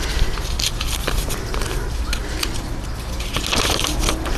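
Paper rustling and small handling clicks as a sheet of paper is handled, with a denser burst of rustling near the end.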